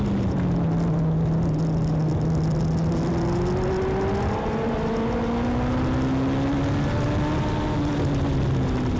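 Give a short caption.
Legend race car's Yamaha four-cylinder motorcycle engine running hard, its pitch climbing and falling in long sweeps as it laps.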